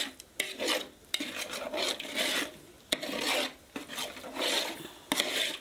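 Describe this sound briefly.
A perforated metal skimmer ladle scraping and stirring a thick masala paste in a large metal pot, mixing in the salt.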